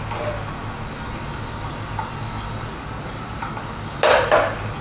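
Porcelain teaware set down on the tea tray: two quick clinks close together a little over three and a half seconds in, the first louder, each with a short ring.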